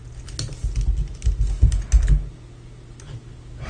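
Keys typed on a computer keyboard: a scattered run of clicks in the first half, a short pause, then one or two more near the end, over a faint low hum.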